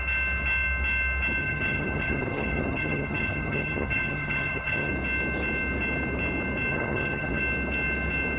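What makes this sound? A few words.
freight train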